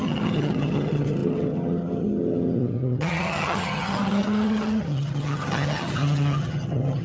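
Rally cars passing at speed in quick succession, engines revving hard and climbing in pitch, then stepping down between gears. In the middle there is a stretch of loud hiss from tyres sliding on loose gravel.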